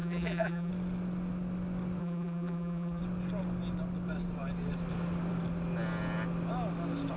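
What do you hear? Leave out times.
Citroën DS3's 1.6-litre four-cylinder petrol engine pulling steadily at track speed, heard from inside the cabin over road and wind noise.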